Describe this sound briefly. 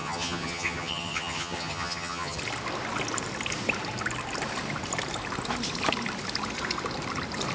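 Water trickling steadily from a miniature fountain in a nativity scene.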